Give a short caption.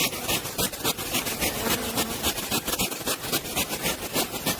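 Honeybees buzzing over an opened hive.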